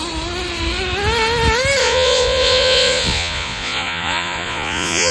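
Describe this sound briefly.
Xray XB8 1/8-scale buggy's small two-stroke nitro methanol engine revving up and down as the car is driven in laps.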